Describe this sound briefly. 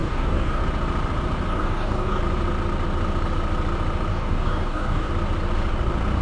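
Mercedes-Benz O405 N city bus engine idling steadily with a low rumble while the bus stands still.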